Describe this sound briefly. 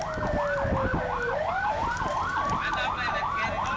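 Fire engine sirens sounding while responding.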